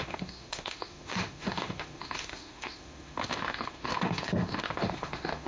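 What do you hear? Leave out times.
Plastic door moisture barrier being peeled off its sticky sealant on a car door's inner panel: irregular crinkling, crackling and small clicks as the sheet pulls away.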